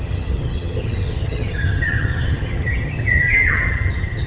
Chem. des Charmettes, Chambéry, France - Loriots aux Charmettes
Dans le bois des Charmettes tout près de Chambéry et relativement abrité des bruits de la ville, chants de loriots et troglodyte mignon.
France métropolitaine, France, 28 April, 10:00